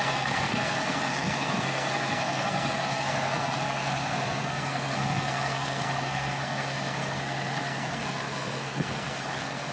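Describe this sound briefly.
Old tractor engines running steadily as a line of classic tractors drives slowly past.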